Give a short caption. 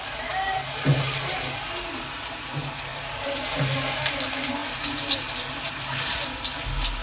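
Brinjal pakodas in gram-flour batter deep-frying in hot oil in a kadai: a steady sizzling hiss with many small crackles and pops.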